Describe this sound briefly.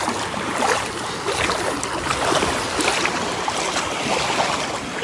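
Small, gentle waves of the Gulf of Mexico lapping and washing onto a sandy beach.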